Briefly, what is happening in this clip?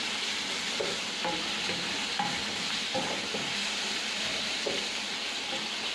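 Chopped onions, garlic and green chillies sizzling as they fry in a metal karahi, with a wooden spatula stirring and knocking against the pan.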